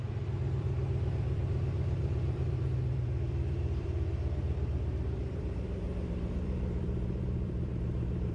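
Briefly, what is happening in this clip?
2020 Ram 1500's 5.7-liter Hemi V8 cold-starting through a mid-muffler delete with the stock resonators still in place.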